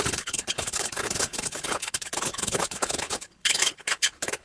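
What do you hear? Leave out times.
Dense, irregular scraping and clattering of hand work with tools on metal and concrete.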